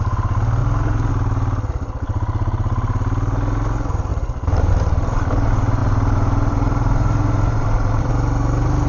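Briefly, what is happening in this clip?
Royal Enfield Himalayan's single-cylinder engine running as the motorcycle rides a rough dirt track, its note wavering up and down.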